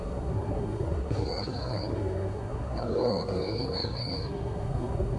McCausland Ave, St. Louis, Missouri, USA - Old Route 66
On bank of River Des Peres Channel near Old Route 66
Missouri, United States